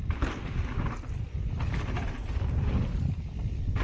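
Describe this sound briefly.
Mountain bike riding fast down a dirt trail: wind buffeting the microphone and tyres rumbling over the dirt, with several sharp rattles and knocks from the bike over bumps.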